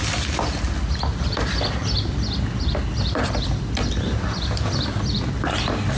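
Cardboard puzzle box being opened by hand: scattered light clicks and taps of the flaps and lid, the sharpest about three seconds in, with a series of faint short high chirps in the middle.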